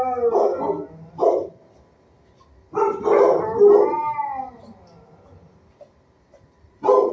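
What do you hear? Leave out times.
Shelter dogs howling and barking.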